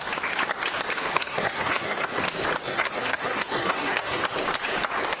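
Audience applauding: a roomful of people clapping densely and steadily, starting suddenly right after a speech ends.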